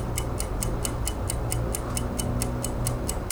Sound effects > Objects / House appliances
CLOCKMech-Blue Snowball Microphone, CU Cooking Timer Wind Up, Tick, Ring Nicholas Judy TDC
A cooking timer winding up, ticking and ringing.